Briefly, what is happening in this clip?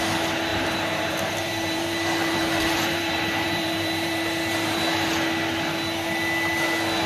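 A few faint clicks.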